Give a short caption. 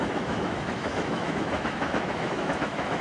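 A train running past on the rails, its wheel-on-rail noise loud and steady.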